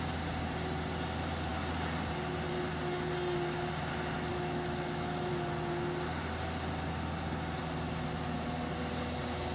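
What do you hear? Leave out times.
Caterpillar E120B excavator's diesel engine running steadily as the machine works its boom and bucket.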